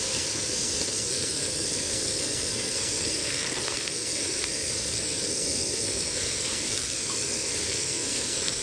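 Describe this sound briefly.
Lamb, onions and bean sprouts sizzling steadily on a hot jingisukan dome grill pan.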